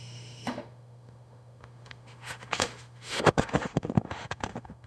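Hampton Bay Carriage House II ceiling fan buzzing steadily, a low hum with high tones over it; about half a second in, the high part of the buzz stops with a click, leaving the low hum. From about halfway, a run of irregular sharp clicks and crackles, the loudest sounds here.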